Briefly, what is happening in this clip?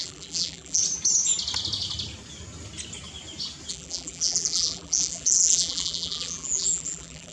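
Birds chirping: rapid high-pitched trills and chatters in repeated bursts with short pauses between them.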